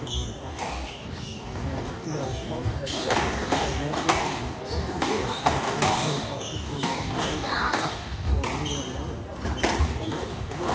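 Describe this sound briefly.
Squash rally: the ball hit by racquets and striking the court walls in an uneven series of sharp smacks.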